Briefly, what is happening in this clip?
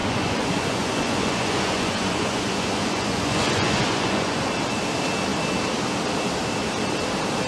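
Steady hiss of factory-hall background noise, with a faint thin high tone running through it.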